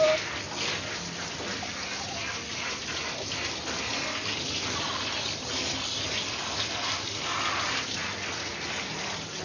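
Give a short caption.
Water running and splashing as a wet Shih Tzu is rinsed in a grooming tub.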